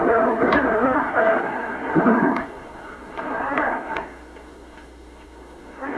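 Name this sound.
audience laughter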